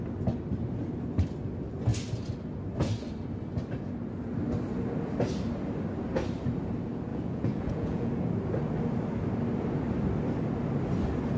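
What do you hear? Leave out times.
Express train's coaches running on the rails as the train enters a station: a steady rumble with scattered sharp clacks from wheels passing over rail joints and points.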